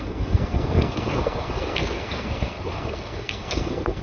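Wind buffeting the microphone over small waves washing against shoreline rocks, with a few faint clicks near the middle and toward the end.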